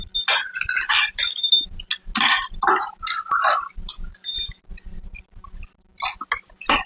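Pizza cutter wheel rolling through a crisp broiled tostada chip, giving faint, irregular crunches and clicks, with a short lull about two-thirds of the way in.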